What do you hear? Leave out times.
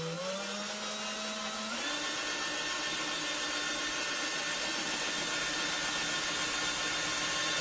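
Cordless drill boring a hole through a thin plastic part of a water flosser, started slowly.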